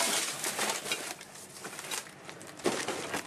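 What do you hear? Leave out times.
Rummaging through dumpster trash: a dense crackle of rustling, crinkling packaging with sharp knocks and clatters.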